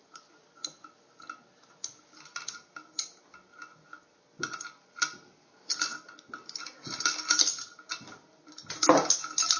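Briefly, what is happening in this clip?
Pliers, a metal chain link and the metal canning-jar lid clinking together as the link is squeezed shut onto the lid's hook: a run of small, irregular metallic clicks and taps with a light ringing.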